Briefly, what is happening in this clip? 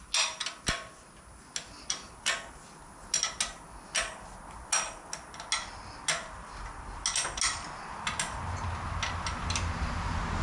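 Hand tools and metal engine parts clinking and clicking irregularly during work on a car's front end.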